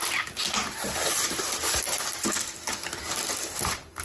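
Green plastic straightener (putty knife) scraping over a diamond painting canvas to flatten it, then the canvas being handled, giving an uneven run of soft rubs and a few light taps.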